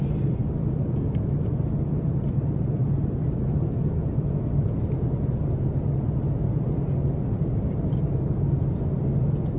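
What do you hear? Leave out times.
Steady cabin noise of an Airbus A330-900neo at cruise: the low roar of its Rolls-Royce Trent 7000 engines and rushing airflow, heard from inside the cabin.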